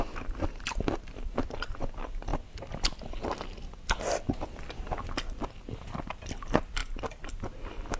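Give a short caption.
A person eating whole shell-on shrimp in chili sauce, close to the microphone: repeated bites, the shells crunching, and wet chewing in a steady run of short crackles.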